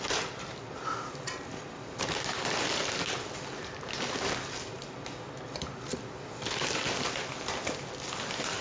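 Partly frozen raw chicken pieces being handled and laid into a stainless-steel pan, giving rustling, handling noises in two busier spells, about two seconds in and again about seven seconds in.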